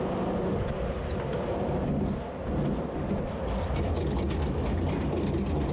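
Water ride boat climbing a chain lift hill: steady mechanical rumble of the lift chain, with a clatter of clicks from about four seconds in.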